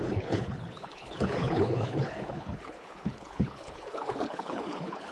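Canoe paddle strokes dragging and splashing through fast river current, with water rushing around the canoe. Two sharp knocks a little past halfway.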